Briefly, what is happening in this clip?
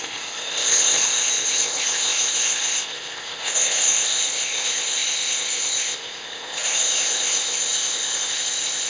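Angle grinder running steadily while its abrasive disc is pressed on and off the mild-steel teeth of a hedge trimmer blade to sharpen them.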